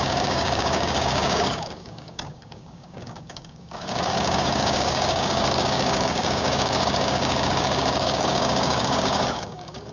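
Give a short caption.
Domestic electric sewing machine stitching fabric in stop-start runs.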